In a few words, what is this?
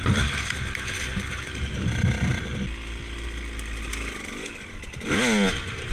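dirt bike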